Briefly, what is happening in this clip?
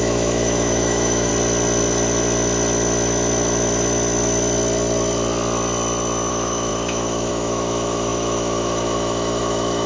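Kobalt portable air inflator's pump motor running steadily while it inflates a Onewheel tire on its hub to seat the bead.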